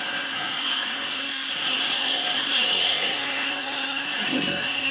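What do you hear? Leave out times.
Rechargeable electric hair clipper buzzing steadily as it cuts hair.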